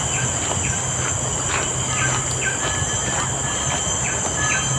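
A steady, high-pitched drone of forest insects. Over it are footsteps on a dirt trail at a walking pace of about two steps a second.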